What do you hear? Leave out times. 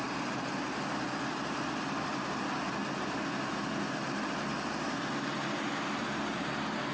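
City-centre street traffic: a steady wash of vehicle engines and tyres.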